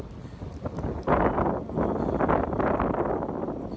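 Strong wind buffeting the microphone, an unfiltered rush and rumble. A heavy gust builds about a second in and eases off near the end.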